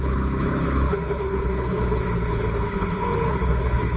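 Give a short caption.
Engine of a Locost open-cockpit club race car heard from the cockpit at racing speed. Its pitch climbs under acceleration and falls back several times.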